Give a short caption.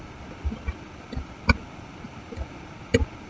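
Computer mouse clicking: scattered single clicks at irregular intervals, over a faint steady hiss.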